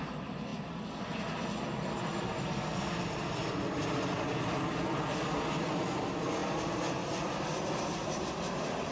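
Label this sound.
jet airliner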